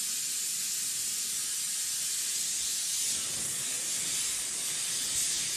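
Handheld gas torch burning with a steady hiss as its blue flame heats a knife tang clamped in a vise, to burn the tang into a wooden handle.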